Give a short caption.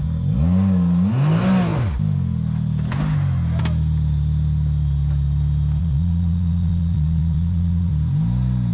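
Side-by-side UTV engine running at a low crawl, its pitch dropping and rising again several times as the throttle is blipped.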